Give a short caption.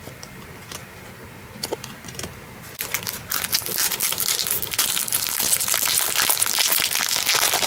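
A trading card pack's wrapper being torn open by gloved hands.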